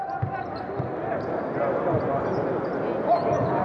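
Live basketball play in a large arena: players' voices and calls, with scattered low thuds of the ball and feet on the hardwood court.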